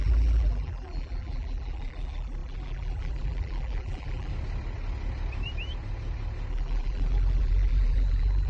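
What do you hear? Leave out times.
Low, steady engine rumble of a slow-moving farm vehicle hauling a harvest trailer, swelling and easing a little over time.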